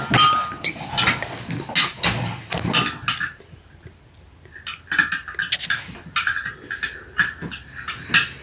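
Metal teaspoon clinking and scraping against a ceramic mug as hot chocolate is stirred. The knocks are short and irregular, with two brief ringing clinks near the start and a quiet gap in the middle.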